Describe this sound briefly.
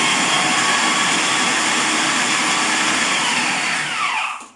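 Electric food processor chopping a green garlic mixture in two runs.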